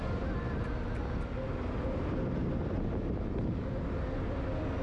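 A car driving at speed: steady road and engine noise, strongest at the low end.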